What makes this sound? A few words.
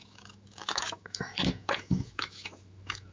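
paper stickers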